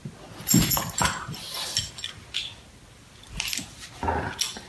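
A Great Pyrenees and a smaller dog play-fighting: short bursts of mouthing and scuffling with collar tags jingling, loudest about a second in and again near the end.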